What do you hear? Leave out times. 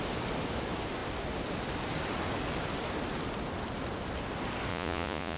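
Ocean surf washing up a beach.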